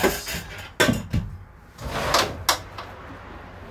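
A few sharp knocks and a short scrape from handling a camper dinette's removable table leg just taken off its floor mount.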